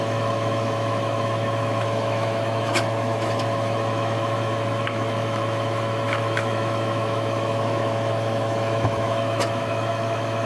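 Fume hood exhaust fan running with a steady, even hum. A few faint clicks are heard, and a soft knock near the end as the glass beaker on the hot plate is handled.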